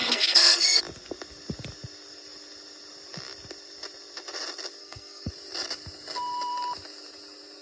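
Sound-designed videotape playback effect. A loud rush of noise cuts off about a second in, leaving steady tape hiss and hum with scattered clicks and thumps. A single steady beep lasts about half a second, some six and a half seconds in.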